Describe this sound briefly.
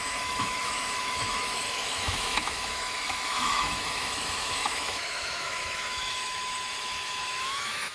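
EBOSSOM cordless handheld car vacuum running and sucking inside a car: a steady high motor whine over rushing air.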